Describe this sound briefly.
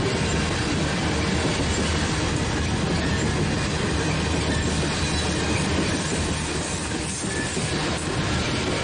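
Coal hopper cars of a freight train rolling steadily past at close range: the continuous noise of steel wheels running on the rails.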